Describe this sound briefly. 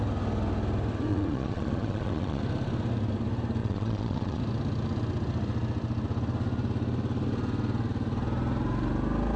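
Yamaha Kodiak 700 ATV's single-cylinder engine running under way on a dirt trail, its engine speed rising and falling as the rider eases on and off the throttle.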